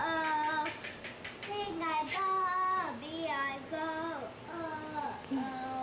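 A young girl singing alone with no accompaniment: short phrases that slide up and down between notes, ending on a long held note.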